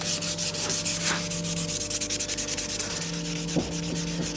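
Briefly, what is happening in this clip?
Hand sanding of a wooden guitar neck: abrasive rubbed along the wood in quick, even back-and-forth strokes, with a steady low hum underneath.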